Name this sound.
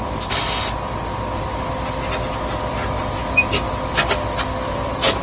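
welder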